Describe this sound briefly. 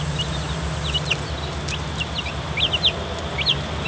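Baby chicks peeping: many short, high peeps scattered throughout, coming thicker at times.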